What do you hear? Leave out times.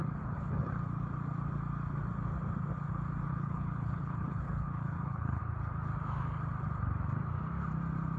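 Motorcycle engine running steadily at cruising speed, heard from on the bike, mixed with road and wind noise. The engine note holds nearly constant.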